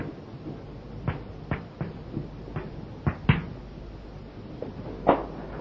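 Chalk tapping and striking on a blackboard as symbols are written: a string of irregular short taps, the loudest about five seconds in.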